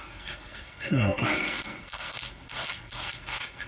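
Paintbrush bristles stroking paint onto wooden trim: several short, scratchy brush strokes in the second half.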